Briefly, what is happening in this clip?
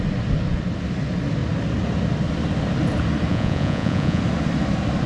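Four-wheel-drive vehicle's engine running under load as it climbs a steep rocky section, growing steadily louder as it comes closer.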